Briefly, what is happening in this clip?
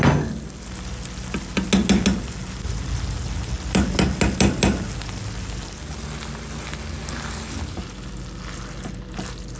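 Food frying in oil in a pan while a spoon stirs it, with five quick runs of four to six sharp taps of the utensil on the pan.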